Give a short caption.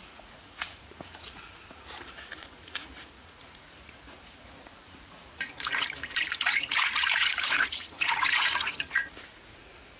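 Water splashing and sloshing in several irregular bursts as a live fish is caught by hand in shallow muddy water. A steady high-pitched insect drone runs underneath throughout.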